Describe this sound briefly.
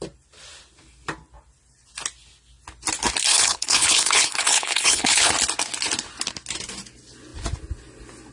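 Gloved hands handling trading cards, with scattered soft clicks and rustles as the cards slide and are sleeved.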